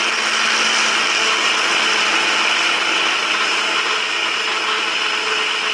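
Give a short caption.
Electric blender running steadily at full speed, crushing ice with water and drink powder into a slush.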